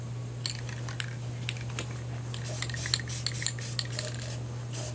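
Aerosol spray-paint can being shaken, its mixing ball rattling in quick, irregular clicks.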